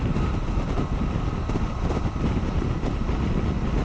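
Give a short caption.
Honda Transalp 750's parallel-twin engine pulling steadily at about 130 km/h, around 4800 rpm, under heavy wind rush on the microphone. The sound holds steady, with no change in engine pitch.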